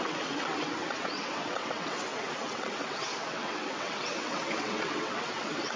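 Outdoor forest ambience: a steady rushing hiss with scattered sharp clicks and four short rising high chirps spread through it.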